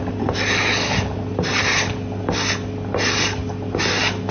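A wooden spatula scraping diced onion and garlic off a chopping board into a frying pan: about four short scrapes, with light knocks between them.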